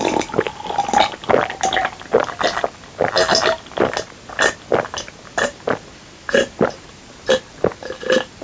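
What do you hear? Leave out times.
Close-miked mouth sounds.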